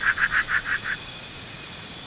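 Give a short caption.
Outdoor evening ambience of birds and insects. A high, steady, pulsing insect trill runs throughout.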